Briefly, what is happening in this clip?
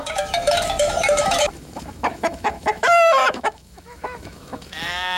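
Chickens clucking in quick short calls.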